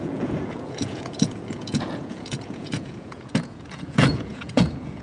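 Trick kick scooter wheels rolling over the skatepark surface, with several sharp clacks of the scooter hitting the ground, the loudest two about four and four and a half seconds in. A voice calls out briefly near the end.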